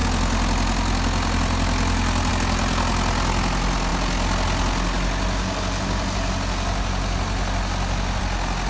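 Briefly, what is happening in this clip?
Diesel engine of an IMT 577 tractor running with a steady, low note as the rail-wheeled tractor pulls freight wagons along the track.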